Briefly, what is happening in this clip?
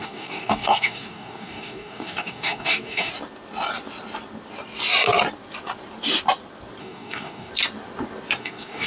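Close-miked eating sounds: irregular mouth clicks, smacks and short slurps as noodles are chewed.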